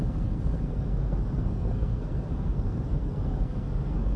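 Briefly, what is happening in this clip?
Steady low rumble of a car's engine and tyres on the road, heard from inside the cabin.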